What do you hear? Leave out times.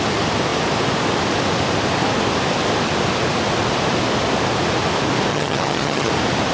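Galboda waterfall's steady rush of falling water.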